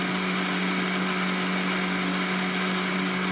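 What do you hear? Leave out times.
Electric countertop blender running steadily at one speed, blending chopped bananas with water and sugar into juice. The motor's hum holds an even pitch with no change in speed or load.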